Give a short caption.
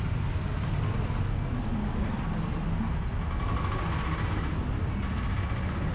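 Street traffic: tuk-tuk and van engines running close by, with a steady low rumble.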